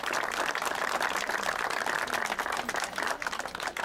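Applause from a small crowd, many hands clapping at once, thinning out near the end.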